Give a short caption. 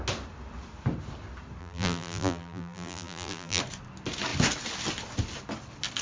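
Irregular rustling, light knocks and scrapes of cardboard boxes, bags and plastic crates being handled while rummaging through stored belongings.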